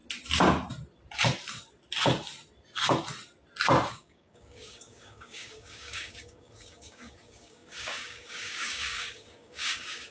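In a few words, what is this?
cleaver chopping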